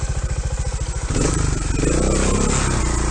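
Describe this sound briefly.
Trials motorcycle engine ticking over with a rapid, even putter.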